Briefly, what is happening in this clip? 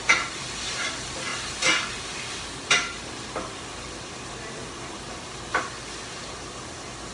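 Hands slapping against each other, about seven sharp slaps at irregular intervals over a faint steady hiss.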